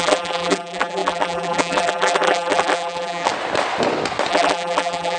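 Aerial fireworks going off in quick succession: many sharp bangs and pops, several a second and irregularly spaced, over a continuous hiss.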